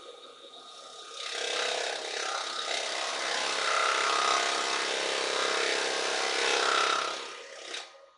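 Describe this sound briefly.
A cloth pressed against a silver birch bowl spinning on a wood lathe, rubbing in wax.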